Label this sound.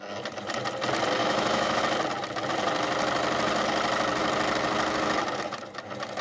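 sewing machine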